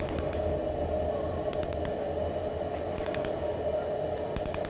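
Hand torque ratchet for dental implants clicking in quick runs of three or four clicks, four times, about a second and a half apart, as it turns the implant into the jawbone.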